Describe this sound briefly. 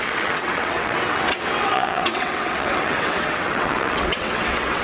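Ice hockey play: sticks clacking sharply on the puck and ice several times, over a steady hiss of skates and rink noise.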